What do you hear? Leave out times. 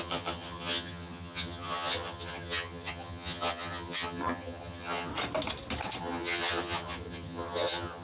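Scissors snipping through dry, fibrous coconut husk in irregular sharp snips, trimming the husk of a coconut bonsai.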